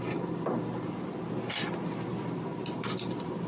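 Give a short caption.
A few separate small metallic clicks as .22 Short cartridges are pushed down into a steel rifle magazine with a screwdriver bit, the magazine nearly full and tight, over a steady faint background hum.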